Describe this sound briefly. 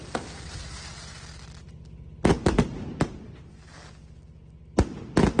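Aerial fireworks shells bursting overhead.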